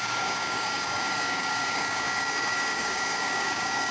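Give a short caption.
Embossing heat gun blowing steadily with a thin fan whine, melting embossing powder on a card panel.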